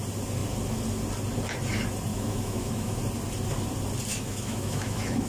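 Kitchen knife slicing through an eggplant onto a cutting board: a few short, soft cuts over a steady background hiss.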